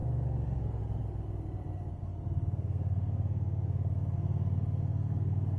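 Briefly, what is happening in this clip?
The air-cooled V-twin of a 1982 Moto Guzzi 850 Le Mans III, fitted with Lafranconi Riservato Competizioni exhausts and K&N cone filters, heard underway from a cloth-wrapped microphone in the rider's jacket pocket, with wind noise and valvetrain sound.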